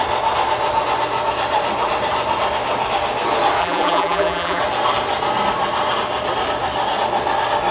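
Model passenger train running past on the layout, its coach wheels rolling steadily along the model track.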